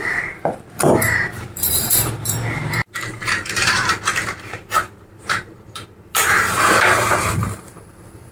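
Kitchen utensils and cookware clinking, knocking and scraping in irregular bursts, with one sharp clank about a second in.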